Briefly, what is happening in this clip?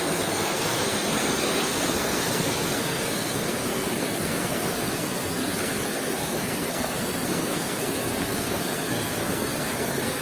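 Steady roar of a waterfall.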